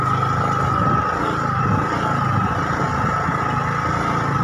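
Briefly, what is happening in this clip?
Yamaha motorcycle engine running steadily under way, with a constant high-pitched whine alongside it.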